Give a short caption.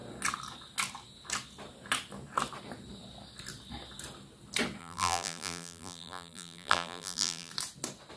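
Close-up eating sounds of spiced chicken leg pieces being bitten and chewed with the mouth open, with many short sharp crunches.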